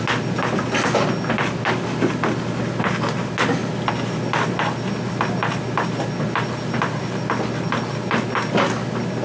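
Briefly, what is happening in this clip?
Chalk writing on a blackboard: irregular sharp taps and short scratches as letters are written, several in quick runs with brief pauses between words, over a steady low hum.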